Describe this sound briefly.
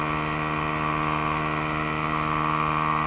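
Suzuki Belang R150 (Raider/Satria 150) single-cylinder four-stroke engine running steadily at cruising speed, heard onboard. Its pitch stays steady, with a wavering rush of air and road noise over it.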